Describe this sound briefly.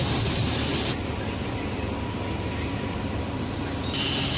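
Soft-shaft bending glass tempering furnace running: a steady mechanical rumble with a steady high whine.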